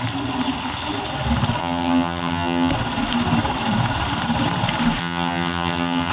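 Motorcycle engine running while the bike rides over a wet, muddy dirt road, with a steady low rumble and road noise.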